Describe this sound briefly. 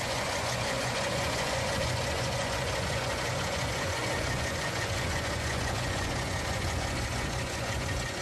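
Heavy-truck diesel engine idling steadily, loud and close.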